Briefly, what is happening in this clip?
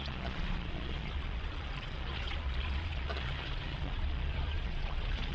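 Water lapping and splashing against a small Venetian rowing boat as it is rowed, over the low steady hum of a nearby vaporetto's diesel engine.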